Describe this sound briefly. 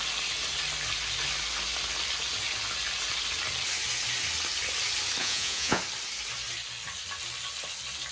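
Tilapia frying in hot oil in a pan, a steady sizzle, while metal tongs turn and lift the fish.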